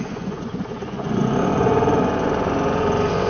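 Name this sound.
outboard motor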